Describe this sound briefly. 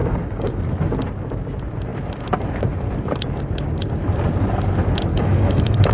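2006 Holden Barina's four-cylinder engine revving up and down under hard driving, heard inside the cabin. Over it a continual rattle and patter of gravel and dirt against the underbody, with knocks from bumps in the rough ground.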